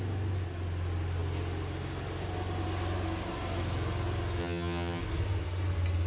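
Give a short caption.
A steady low motor rumble, like an engine running.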